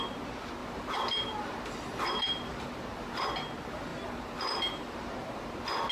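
A pair of 25 lb dumbbells clinking with each repetition of a lift: six short metallic clinks with a brief ring, about one a second.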